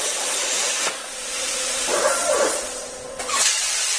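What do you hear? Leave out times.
Torchmate 2x2 CNC plasma cutter's torch cutting steel plate: the plasma arc gives a loud, steady hiss that starts abruptly at each pierce and cuts out several times between cuts. In the short pauses a wavering machine whine is heard.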